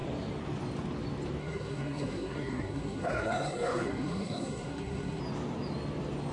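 A dog gives a quick double bark about halfway through, over a steady background hum.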